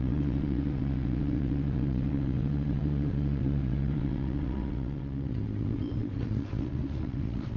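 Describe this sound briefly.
1968 BMW 1600's 1.6-litre four-cylinder engine idling steadily, heard from inside the cabin.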